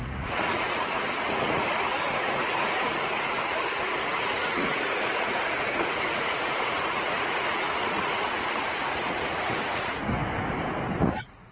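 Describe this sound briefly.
A squall with winds over 60 knots: a dense, steady rush of wind and heavy wind-driven rain.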